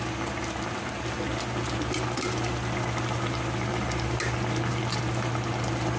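Coconut-milk vegetable and shrimp stew simmering in a stainless steel pot as a metal ladle stirs it, with a few sharp clicks of the ladle knocking against the pot, over a steady low hum.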